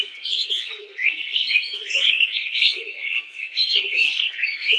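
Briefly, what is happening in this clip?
A chorus of small birds chirping and twittering continuously, many quick overlapping notes.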